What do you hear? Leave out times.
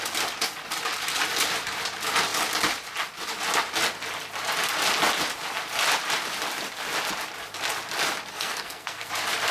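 Thin plastic mattress wrapping crinkling and crackling continuously as it is pulled and pushed by hand.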